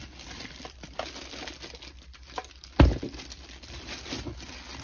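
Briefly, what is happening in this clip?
Clear plastic bag crinkling and rustling as it is pulled off a new electric air duster.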